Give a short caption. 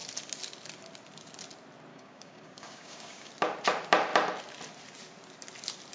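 Disposable plastic gloves and baking paper crinkling and rustling while a metal cake tin of set jelly is handled.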